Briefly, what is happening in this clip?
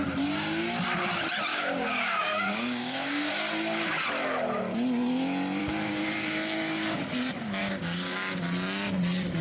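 BMW E36 drifting on asphalt, its engine revving up and down several times as the throttle is worked, with the rear tyres skidding and squealing.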